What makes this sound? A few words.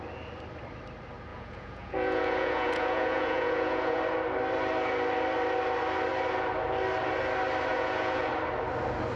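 train horn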